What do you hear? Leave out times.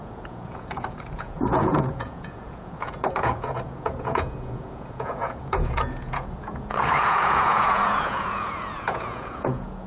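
Knocks, clicks and rattles of a CRT monitor's metal and plastic parts being handled and pulled apart by hand.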